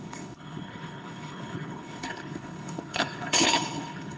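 Small metal parts of an opened hard disk drive being handled during disassembly: a few faint clicks, then a brief metallic clatter with a light ring near the end.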